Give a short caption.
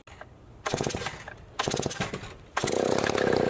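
Stihl 090 two-stroke chainsaw being started: it fires in three short bursts.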